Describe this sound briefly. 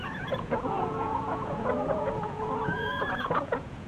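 A flock of hens clucking while they feed, many short calls overlapping continuously.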